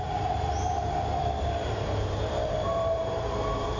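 Steady low rumble, typical of wind on the microphone, with a faint, slowly falling hum above it. Right at the very end comes the sharp crack of a Bocap FX Crown 500cc PCP air rifle firing.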